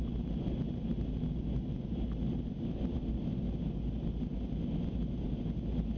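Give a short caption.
Steady in-flight cabin noise of a Boeing 737-200 Advanced: a loud, even low rumble of airflow and its Pratt & Whitney JT8D turbofan engines, with thin steady high-pitched whines above it.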